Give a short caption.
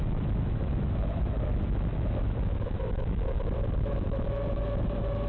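Audio track recorded by an analog FPV video receiver: an FPV quadcopter's motor whine, wavering in pitch, under loud static hiss.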